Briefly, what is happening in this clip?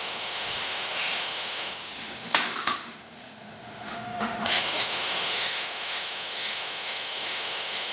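Angle grinder with an abrasive disc grinding the zinc coating off galvanized steel, done so that the burning zinc does not cause spatter and pinholes in the weld.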